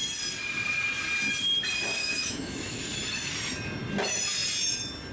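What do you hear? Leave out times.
CSX double-stack intermodal freight train's container well cars rolling past over a level crossing. Their wheels give high-pitched squeals that come and go at shifting pitches over the steady rumble of wheels on rail.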